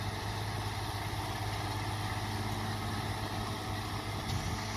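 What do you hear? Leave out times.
John Deere 4320 tractor's turbocharged six-cylinder diesel engine running steadily under load while pulling a field plow through the soil.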